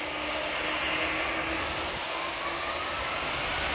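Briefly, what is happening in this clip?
Airbus A300-600R's two Pratt & Whitney PW4158 turbofans spooling up to takeoff thrust.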